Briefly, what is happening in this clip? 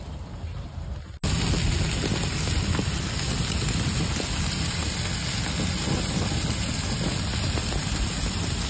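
Olive-oil-marinated perch fillets sizzling on grill grates.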